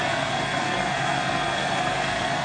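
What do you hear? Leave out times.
Fire engine's motor running steadily while it pumps water to the hose lines, with a steady whine over the drone.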